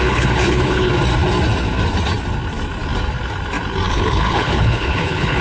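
Kubota M6040 tractor's diesel engine running steadily under load while its front blade pushes soil. It dips in level about two seconds in and picks back up a second or so later.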